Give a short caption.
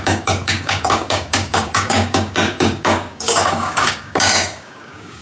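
Metal spoon stirring briskly in a small stainless steel saucepan, clinking rapidly and steadily against the sides while custard powder and sugar are dissolved in water.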